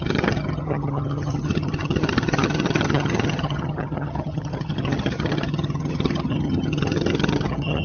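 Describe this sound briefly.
Motorcycle engine running steadily under way, with wind rushing over the microphone and gusting louder a few times.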